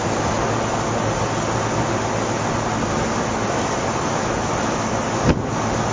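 A yacht under way: a steady rush of wind and water over a low, even engine drone, with a single sharp click near the end.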